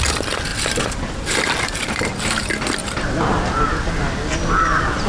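Lumps of wood charcoal clattering and crunching against each other as they are piled up by hand for a cooking fire, a rapid run of clicks for about three seconds. Then crows caw a few times near the end.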